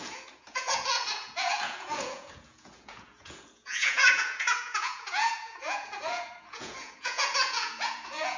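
Infant belly laughter: bouts of short, high-pitched 'ha' pulses, each falling in pitch, with a brief lull about two and a half seconds in.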